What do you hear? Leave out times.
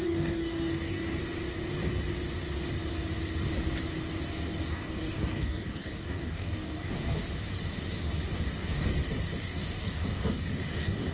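Osaka Monorail 2000 series straddle-beam monorail train running along the track at speed, its rubber tyres giving a steady rumble. A motor whine slowly drifts in pitch over it.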